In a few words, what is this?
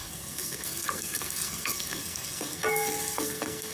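frying onions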